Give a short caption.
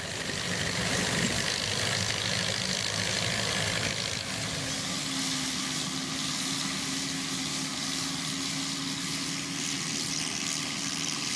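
A 1931 Baldwin Gleaner pull-type combine at work: its Ford Model A engine and threshing machinery run with a steady mechanical din as it picks up a swath, changing in tone a few times.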